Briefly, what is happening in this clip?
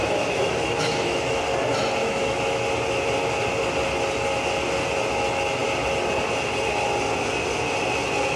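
Blacksmith's hammer striking hot iron on an anvil.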